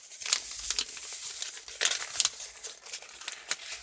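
A sheet of paper rustling and crinkling as it is handled and folded into a paper airplane, in short irregular rustles with a few sharper crackles.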